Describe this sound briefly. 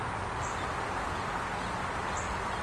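Steady outdoor background noise.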